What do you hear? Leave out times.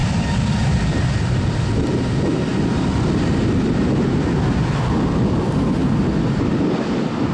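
Airbus A321neo's CFM LEAP-1A turbofan engines at takeoff thrust during the takeoff roll: a loud, steady jet roar with a deep rumble and a thin whine that fades early.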